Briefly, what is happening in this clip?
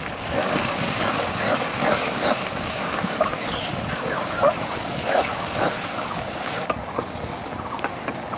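Onion-tomato masala frying in oil in an aluminium karahi, a steady sizzle with a metal spatula scraping and clicking against the pan as it is stirred.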